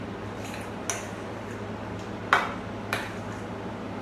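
A mixing utensil knocking and clinking against a bowl of turmeric paste a few times, with the sharpest knock about two and a half seconds in, over a steady low hum.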